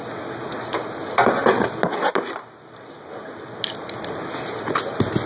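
Clicks and scraping of a hand RJ45 crimp tool's stripping blade as a Cat5 cable is turned in it to cut through the outer jacket, with a cluster of sharp clicks about one and a half seconds in and a few lighter ones near the end.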